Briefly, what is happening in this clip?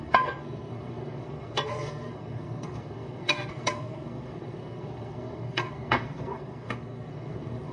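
A plastic spatula knocking and scraping against a frying pan and a ceramic plate as cooked chicken pieces are served out.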